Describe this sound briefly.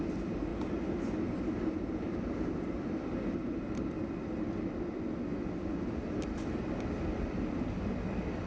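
Electric tram running along street track, heard from inside the passenger cabin: a steady low rumble of wheels on rail and car body, with scattered clicks and knocks.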